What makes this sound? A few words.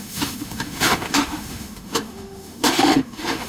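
knocks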